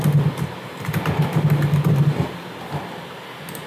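Typing on a computer keyboard: a quick run of key clicks for about two and a half seconds, then a few scattered keystrokes.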